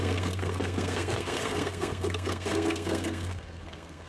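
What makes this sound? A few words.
food stirring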